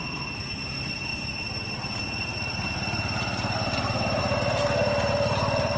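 Steady low engine-like rumble with a thin high whine over it, swelling a little louder from about four seconds in.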